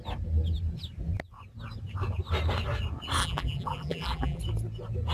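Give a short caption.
A duck calling over and over in short squawks while a monkey grapples with it.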